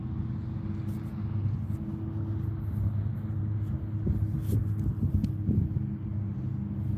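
A steady, low engine drone with a constant hum, broken by a momentary dropout right at the start.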